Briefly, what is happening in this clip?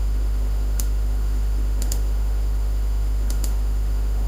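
Computer mouse buttons clicking about a dozen times at irregular spacing, some as quick double clicks, as sliders are adjusted in 3D modelling software. A steady low electrical hum runs underneath.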